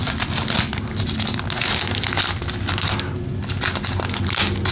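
The sealed pouch of printed manuals being crumpled and pulled open by hand, with a run of small crinkles and a couple of sharper snaps, the loudest about four and a half seconds in.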